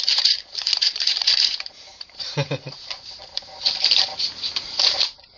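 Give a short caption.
Small electric motor and drivetrain of a toy RC buggy whirring in bursts as the newly paired controller drives it, its wheels spinning.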